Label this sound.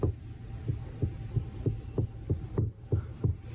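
patting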